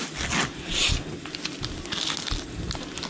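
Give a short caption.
Plastic shrink wrap crinkling and tearing in several bursts as a sealed trading card box is unwrapped by hand.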